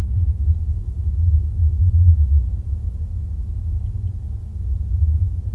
Grybeliai, Lithuania, abandoned car
rusty, abandoned car for some unknown reason left in a meadow in soviet times...now the meadow turned to a young forest...contact mics on the car...does it still dream of highways?
Utenos apskritis, Lietuva, 7 January 2020